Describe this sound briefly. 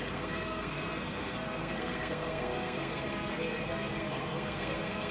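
Steady whine and rush of a parked Airbus A320's auxiliary power unit running.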